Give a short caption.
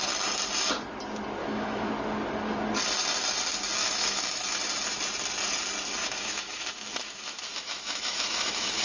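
Wire-feed welder arc crackling steadily as weld beads are run on a metal bracket.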